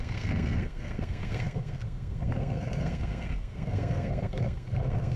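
Hand handling a GoPro camera mounted on a canoe's bow, with rubbing scrapes and a few sharp clicks as it is adjusted, over a low rumble.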